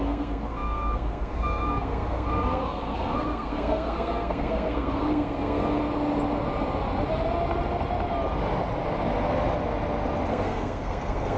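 Heavy diesel engine running with its pitch rising and falling as a dump truck tips its bed of stone. Over it, a reversing alarm beeps about once a second through the first half.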